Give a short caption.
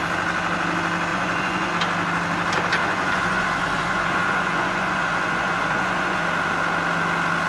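John Deere 310G backhoe loader's four-cylinder diesel engine running at a steady idle while the backhoe boom and bucket are worked, with scattered sharp metallic clanks from the moving arm and bucket linkage.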